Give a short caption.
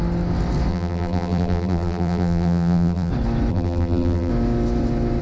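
Rally car's engine, heard from inside the cabin, pulling hard along a gravel stage. Its pitch climbs and drops back repeatedly as the driver shifts gears and lifts off, over a steady rumble of tyres on gravel.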